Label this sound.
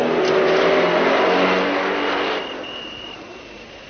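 truck engine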